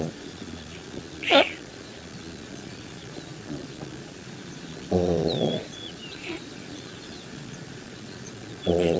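Antelope calls: three short, low, hoarse calls, each under a second, spaced several seconds apart. About a second in comes one sharp squeal that rises steeply in pitch, the loudest sound, and faint high bird chirps run underneath.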